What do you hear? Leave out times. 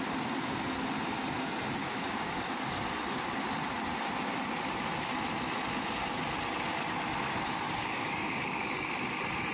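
A large intercity coach's diesel engine running at low speed close by as the coach moves slowly past, growing slightly louder.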